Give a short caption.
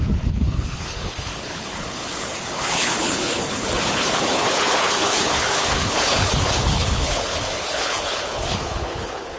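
Jet engines of a landing Airbus A330 airliner as it touches down and rolls along the runway.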